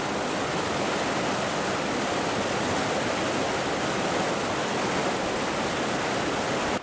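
Whitewater mountain creek rushing over rocks and rapids, a loud steady rush of water. It cuts off abruptly near the end to a much quieter hiss.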